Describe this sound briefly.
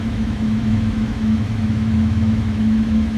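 Steady machine hum: a constant low tone over an even hiss, unchanging throughout.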